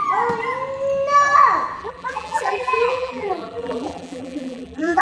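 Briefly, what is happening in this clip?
Young children's excited babble and squeals, with short yelps from a dog among them.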